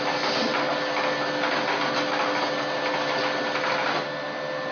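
Dell PowerVault PV-122T DLT tape autoloader running its power-on self-test and scanning for tapes: its internal mechanism whirs and clicks irregularly over a steady hum, easing off about four seconds in.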